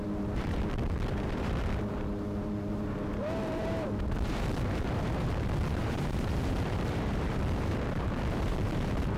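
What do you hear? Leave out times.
Jet ski engines running at speed, with heavy wind rush on the microphone.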